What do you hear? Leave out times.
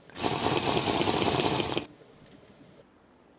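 Water splashing and sloshing from a plastic bottle.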